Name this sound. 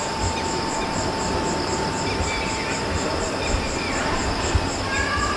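cricket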